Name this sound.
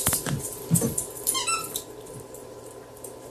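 squeaky toy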